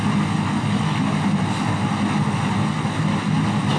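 Steady low rumbling background noise, with one brief knock near the end.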